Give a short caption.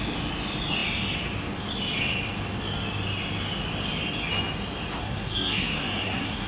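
Small birds chirping and twittering without a break, many short calls overlapping, over a low steady hum.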